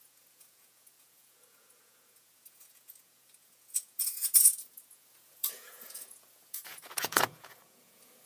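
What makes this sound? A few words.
metal jingling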